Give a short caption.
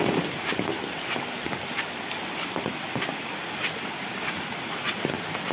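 Steady rain falling.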